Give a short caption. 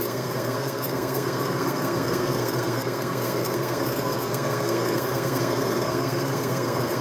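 Dremel rotary tool running steadily: an even motor hum with a thin high tone and hiss, with no change in speed or load.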